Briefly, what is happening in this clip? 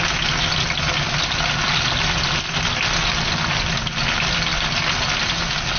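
Chicken intestines deep-frying in hot oil: a steady sizzle with many small crackles as the pieces cook down until dry and crisp.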